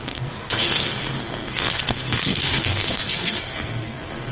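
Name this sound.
handling noise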